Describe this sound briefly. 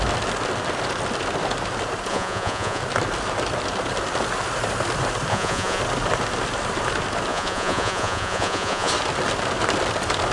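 Steady, even rushing noise inside a car cabin, with a low hum underneath and a few faint ticks.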